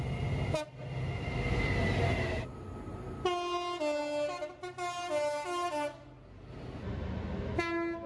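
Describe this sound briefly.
Diesel freight locomotive horns stepping back and forth between two notes, over the rumble of the engine and passing wagons.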